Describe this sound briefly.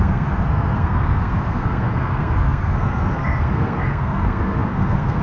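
Steady outdoor background noise, mostly a low rumble, with a few faint high chirps from small birds.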